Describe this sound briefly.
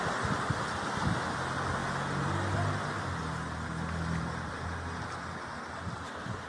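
Seawater from a tsunami surge rushing and churning around the concrete pilings of a waterfront building.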